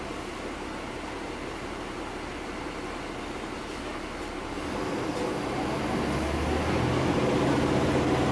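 Caterpillar C13 diesel engine of a 2009 NABI 40-SFW transit bus, heard from the rear seats inside the cabin with its engine cooling fans running. About five or five seconds in it grows louder and a low steady drone comes up.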